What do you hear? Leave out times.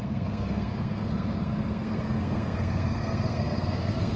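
Siemens Desiro diesel multiple unit pulling into the platform, its diesel engines running with a steady low hum that grows louder as it comes close.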